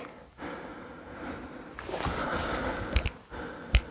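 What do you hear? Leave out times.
A person breathing heavily close to the microphone, several breaths in a row.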